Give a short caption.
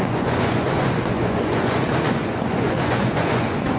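Aerial firework shells bursting in quick succession: a dense, unbroken barrage of booms and crackles with no pause between them.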